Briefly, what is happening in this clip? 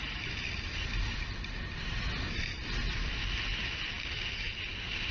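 Skis sliding down a packed snow trail: the edges scrape and hiss on the snow, swelling and fading with each turn. Underneath is a low wind rumble on the microphone and a few small knocks.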